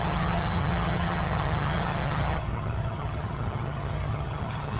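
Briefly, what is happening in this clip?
Freight train cars rolling past close by.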